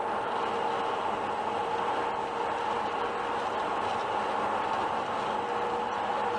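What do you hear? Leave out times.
Steady road noise of a car driving at highway speed, heard inside the cabin: tyre and engine drone with a faint steady hum running under it.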